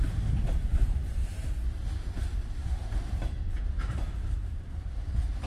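Freight train of open gondola wagons rolling past on the far track: a steady low rumble with scattered clicks from the wheels over the rails.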